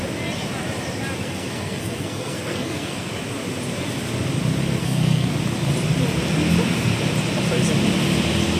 Cl., Bogotá, Colombia - ParkWay Bogotá
Una tarde de Sábado en Semana santa del 2022 en el ParkWay Bogotá - Registrado con Zoom H3-VR / Binaural